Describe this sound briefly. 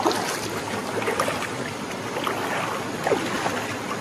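Creek water running steadily over rock ledges.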